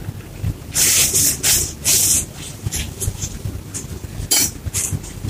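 Someone eating saucy buffalo chicken wings by hand: soft, wet mouth sounds and faint clicks, with one sharp click nearly four and a half seconds in.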